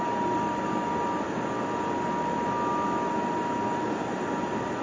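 Monarch 10EE toolroom lathe running in back gear at speed: an even mechanical whir with a steady whine over it.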